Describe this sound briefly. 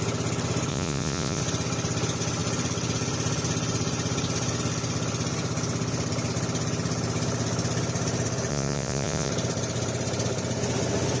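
Boat engine running steadily at an even speed.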